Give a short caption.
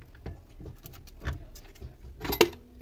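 Scattered metallic clicks and clinks of bolts, nuts and washers being handled and threaded while a sewing-machine servo motor is mounted on its bracket.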